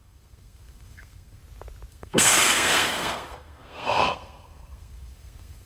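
A lifter's hard, forceful exhale about two seconds in, then a second, shorter breath, as he strains under a heavy back squat. A few faint clicks come just before.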